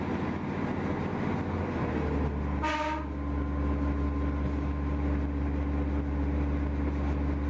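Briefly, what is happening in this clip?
Irish Rail 2600 class diesel railcar under way, heard through an open window: the underfloor diesel engine, wheels on rail and rushing air.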